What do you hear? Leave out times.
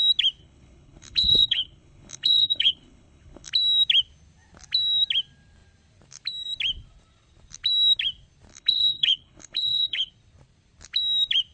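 Caged tailorbird calling loudly over and over.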